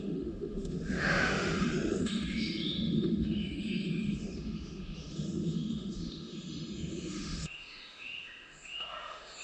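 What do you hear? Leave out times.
Forest birdsong, many small birds chirping and calling, with a few deep breathy sighs from a person now and then.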